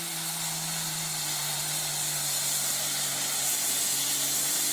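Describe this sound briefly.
Hot rod semi truck's diesel engine pulling a weight sled at full power.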